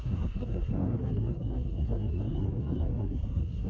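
Wind buffeting the microphone over the low, steady running of a boat's outboard motor at trolling speed, with a thin, wavering high whine over it.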